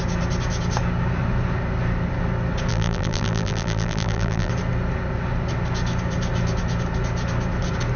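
Steady low machinery hum with a fast, even ticking over it, and hands rubbing and pressing a cut black rubber letter.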